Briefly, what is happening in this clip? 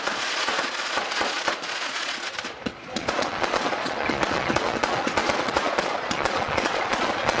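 Lesli 'Turbo Steak' fireworks battery firing: dense crackling and popping from bursting shots.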